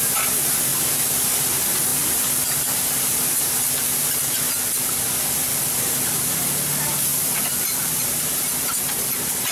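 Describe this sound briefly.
Bean sprouts sizzling on a hot teppanyaki steel griddle, a loud steady hiss as they steam, with a few light clicks of the metal spatulas tossing them and a steady low hum underneath.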